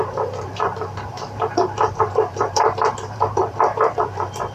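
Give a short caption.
Silicone spatula beating thick gram-flour dhokla batter in a glass bowl.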